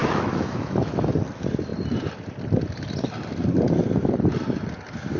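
Wind buffeting the microphone of a camera riding along on a moving bicycle, a loud, uneven rushing that rises and falls in gusts.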